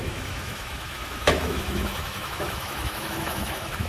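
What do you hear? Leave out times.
Heavy diesel earth-moving machinery running with a steady low rumble.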